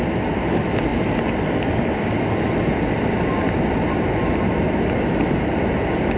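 Loud, steady rumbling noise with no clear pitch or beat, from an experimental computer-composed soundtrack built with New York City sounds.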